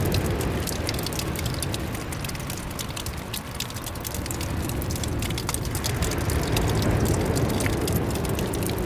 Kilkeel Beach 4
A small water stream